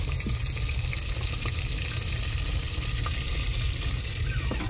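Sliced onions sizzling steadily as they fry in hot ghee in a pot.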